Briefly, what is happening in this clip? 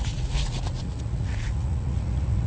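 Light rustling and clicking from work gloves and hands being handled close to the microphone, over a steady low rumble.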